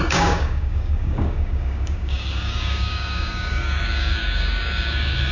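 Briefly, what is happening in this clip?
A few sharp clicks.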